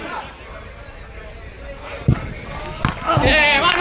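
A football struck twice on the pitch: a dull thud about two seconds in and a sharp crack about a second later. Players then shout loudly.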